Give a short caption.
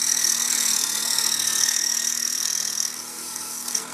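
Fleischmann toy tin table saw, belt-driven by an electric drill, running at speed with a steady motor whine.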